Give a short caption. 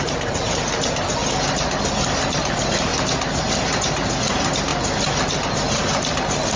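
Eraser wrapping machine running steadily: a continuous mechanical hum with a rapid, dense stream of small clicks and clacks from its moving parts.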